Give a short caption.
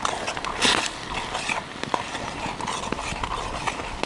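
Wood campfire crackling, with irregular sharp pops over a soft background hiss.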